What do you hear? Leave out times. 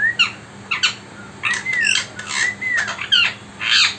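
Indian ringneck parrot calling.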